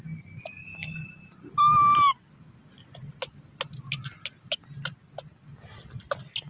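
Baby macaque giving two coo calls about five seconds apart, each a clear, steady note about half a second long that dips at the end. Faint scattered clicks fall between the calls.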